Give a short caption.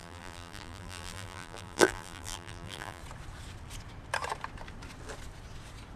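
A few sharp plastic clicks and knocks from a BMW N52 ignition coil being handled: its connector unclipped and the coil pulled from the engine by gloved hands.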